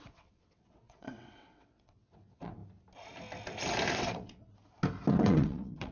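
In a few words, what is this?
cordless drill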